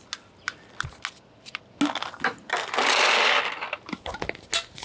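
Plastic clicks and snaps from handling the gear, with a sharp snap about two seconds in, then a second-long rattling rush of paintballs poured from a pod into the marker's hopper, about three seconds in.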